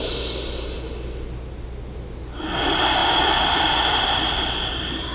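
A woman's slow, audible breathing while held in a forward fold: one breath fading out in the first second, then after a short pause a longer breath of about three seconds. A brief low sound right at the end.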